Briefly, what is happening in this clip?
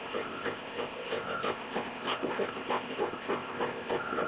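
Two-foot narrow gauge Forney steam locomotive approaching slowly: steam hissing.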